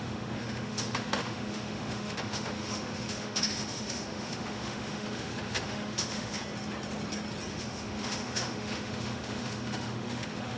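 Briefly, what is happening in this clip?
Wire whisk scraping and clinking against a stainless steel bowl as lemon curd is stirred over a gas burner, with irregular sharp clinks over a steady low hum.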